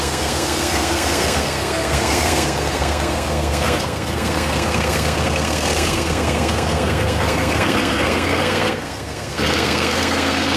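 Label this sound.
bus engine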